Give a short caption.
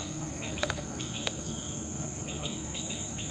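Birds chirping in quick runs of short repeated notes over a steady, high-pitched insect drone.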